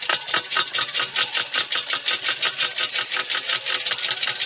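Shop press pressing a tapered roller bearing onto a differential pinion, its pump running with a rapid, even clicking of about ten clicks a second that stops near the end.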